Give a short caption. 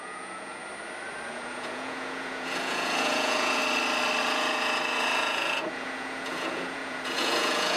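Wood lathe motor spinning up with a rising whine.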